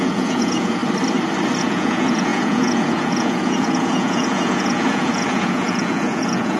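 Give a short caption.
Vishal 435 combine harvester running steadily while it cuts wheat: a continuous, even machine drone.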